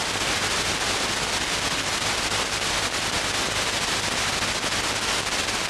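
Steady hiss with a faint low hum, unchanging in level: the noise floor of an old film soundtrack between narration.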